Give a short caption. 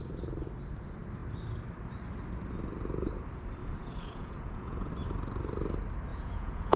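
Stray tabby-and-white cat purring steadily at close range while being stroked.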